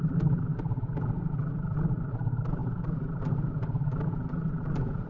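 A steady, engine-like low rumble, with sharp clicks scattered unevenly about twice a second.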